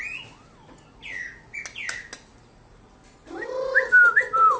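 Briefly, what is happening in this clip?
Chinese hwamei singing: loud, varied whistled phrases and quick trills, broken by short pauses.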